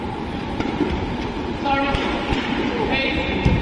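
Badminton rally: rackets striking the shuttlecock with sharp ticks, and court shoes squeaking on the court mat twice, about two and three seconds in, over steady arena crowd chatter.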